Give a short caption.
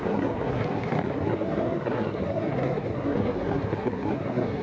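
Honda Crosstourer's V4 engine running under way, its pitch rising and falling with the throttle, over steady wind noise on the microphone.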